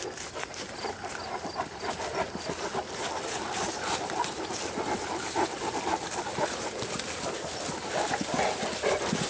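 Great Danes panting close by, mixed with the rustle and patter of feet walking through grass.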